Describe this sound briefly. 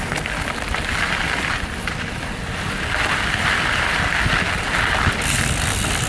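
Mountain bike riding a dirt and rock trail: tyres crunching and rolling over dirt, with a steady rustling noise and many small rattles and clicks from the bike.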